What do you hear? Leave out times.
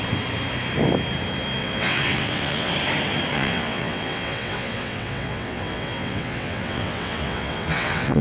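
NSW 59 class 2-8-2 steam locomotive 5917 passing close below, working hard under heavy smoke. Its exhaust and running gear make a loud, steady rumble.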